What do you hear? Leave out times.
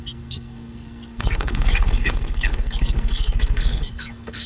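Nearly fledged American robin nestlings giving short, high cheeping calls in the nest.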